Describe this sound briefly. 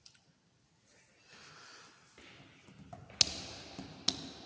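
Doors banging shut and scattered knocks and thuds from footsteps and phone handling.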